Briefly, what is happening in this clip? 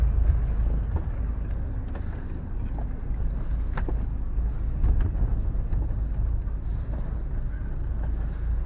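A small wooden fishing boat's engine running steadily, a low even drone that does not change.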